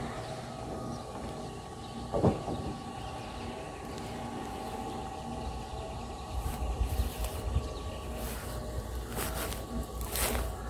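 Footsteps through tall grass and weeds, irregular rustling and crunching strokes starting about two-thirds of the way in. Underneath is a faint, steady outdoor background with a thin steady hum.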